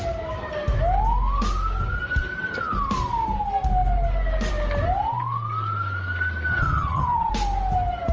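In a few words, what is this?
siren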